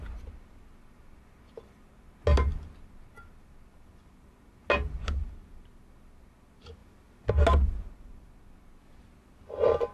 Sound effects > Objects / House appliances
OBJCont Small-Tin2 Desk
Recorder located above the desktop but attahced to the dekstop appox 2 feet away from the tin. Unclear if the low end is physical transfer through the desk/mount of just the echo/reverb from below the desk. I am leaning toweard the later given how small/lightweight the tin is.